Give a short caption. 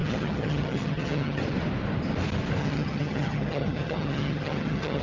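Double-stack intermodal well cars rolling past on steel wheels.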